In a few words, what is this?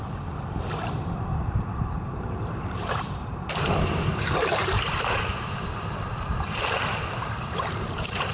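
waves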